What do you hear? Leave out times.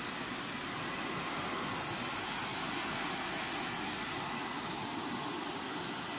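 Air-blowing fans of a French-fry air-drying machine blowing over the mesh conveyor belt to cool the fries and strip off surface oil after frying.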